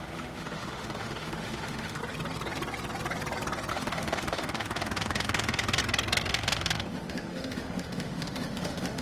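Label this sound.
car engine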